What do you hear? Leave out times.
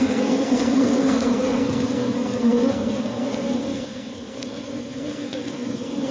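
A colony of wild honeybees buzzing steadily over their exposed comb, a dense, even hum, with a few sharp clicks through it.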